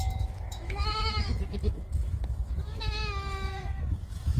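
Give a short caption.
Goats bleating.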